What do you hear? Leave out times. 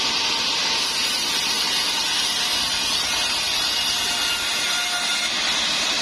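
Large vertical band saw cutting rain tree (trembesi) timber, its blade hissing through the wood over the steady running of the stationary engine that drives it. The cutting noise rises and falls as the slab is pushed through and drawn back.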